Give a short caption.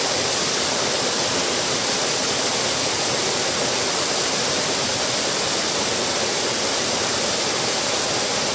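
Small waterfall splashing steadily over a stone wall into a pool: an even, constant rush of falling water.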